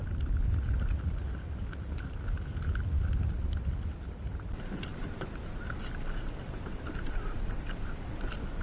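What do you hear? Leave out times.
Small waves lapping against a kayak's hull, with a low wind rumble on the microphone.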